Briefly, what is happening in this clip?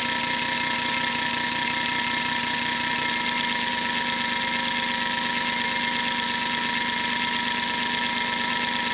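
Hitachi DK522C-10 hard drive spinning with a steady whine while its head actuator seeks rapidly through hdmotion's test patterns, making a fast, dense buzzing chatter.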